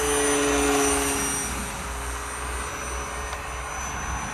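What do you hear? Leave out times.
Electric motor and propeller of a small Dancing Wings Hobby Savage Bobber RC plane, running at half throttle on a 2S battery, as the plane flies past.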